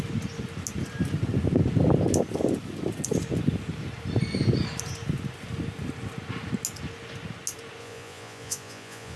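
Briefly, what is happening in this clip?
Heavy ceramic bonsai pot being turned by hand on its stand: long, uneven stretches of low rumbling scrape with scattered light clicks.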